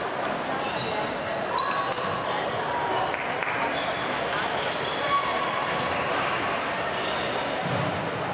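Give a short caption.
Badminton rackets hitting a shuttlecock in a rally, with sharp knocks scattered through, over a steady hubbub of voices echoing in a large hall. Shoes squeak on the wooden court at times.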